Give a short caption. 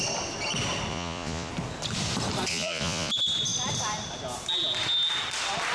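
Basketball game sounds in a large echoing sports hall: a basketball bouncing on the wooden court, short high squeaks of sneakers, and players' indistinct shouts.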